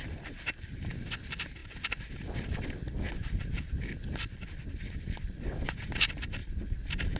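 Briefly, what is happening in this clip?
Skis scraping and hissing over snow through a run of turns, with irregular sharp scrapes, under heavy wind rumble on the action camera's microphone.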